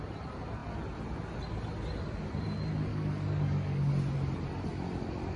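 Scania K230UB city bus's five-cylinder diesel running at the bus stop, a steady low drone that swells louder for about two seconds around the middle, then settles back, under road traffic noise.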